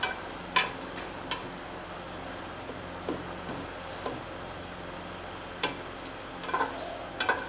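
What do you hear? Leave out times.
A spoon knocking and scraping against an aluminium pot while stirring boiled greens: scattered irregular clinks.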